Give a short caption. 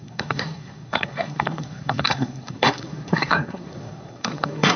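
Sandstone blocks knocking and scraping against each other as they are handled and stacked, with footsteps crunching on stony ground, over a low steady hum.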